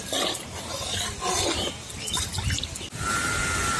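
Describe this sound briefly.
A metal spatula clicking and scraping in a steel kadai of dal frying in oil.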